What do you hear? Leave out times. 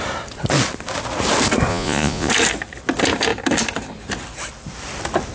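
Irregular clicks and knocks of plastic and metal parts being handled on an opened-up household sewing machine.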